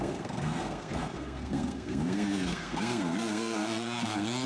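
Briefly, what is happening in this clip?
Enduro motorcycle engines revving hard, their pitch rising and falling again and again as the bikes climb steep, muddy slopes, with people's voices mixed in.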